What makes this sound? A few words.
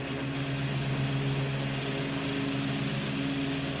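riding mower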